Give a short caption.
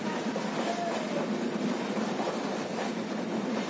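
Train running along the track, heard from on board: a steady, loud rush of wheels on rail with some clickety-clack.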